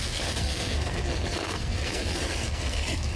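Rustling, crackling noise with many small clicks over a low steady rumble.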